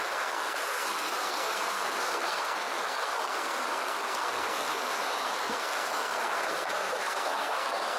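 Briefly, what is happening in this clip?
Shallow river riffle rushing steadily over stones: an even, unbroken water noise.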